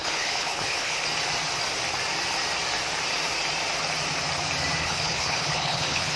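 Pakkavada strips of rice-flour and gram-flour dough deep-frying in hot oil in a wok: a steady sizzle of bubbling oil, starting suddenly just after the start.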